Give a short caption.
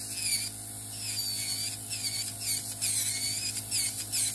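Electric podiatry nail drill grinding down a thick toenail with a rotary burr. A steady motor hum runs under a high whine whose pitch dips and recovers as the burr bites into the nail.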